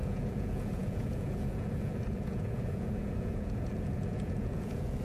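Steady low rumble of a Ford Mondeo's running engine and road noise, heard from inside the cabin.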